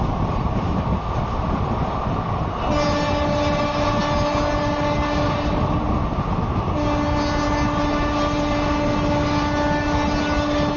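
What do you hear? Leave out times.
Indian Railways train running fast with a loud rumble of wheels on rails, while the locomotive horn sounds one steady note.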